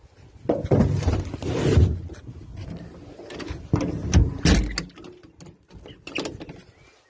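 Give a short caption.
The hinged rear box of a golf-buggy delivery vehicle being opened and handled: a knock.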